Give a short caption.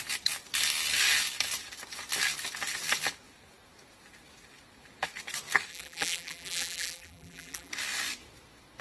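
Praying mantis chewing through a hornet's body, a close crunching and crackling of the hard shell.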